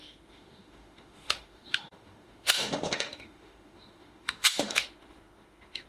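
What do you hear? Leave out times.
Plastic soft-bullet toy revolver being handled and fired: a string of sharp plastic clicks and pops from its hammer, cylinder and spring, about a dozen spread irregularly.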